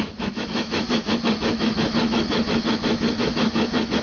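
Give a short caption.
Schynige Platte Bahn rack-railway steam locomotive starting off and working up the line.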